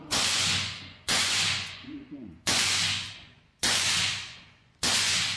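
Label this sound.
gunshot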